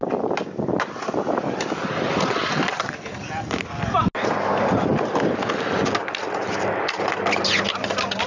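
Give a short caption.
Skateboards on a concrete skatepark: urethane wheels rolling over the concrete, broken up throughout by sharp clacks and slaps of tails popping and boards hitting the ground.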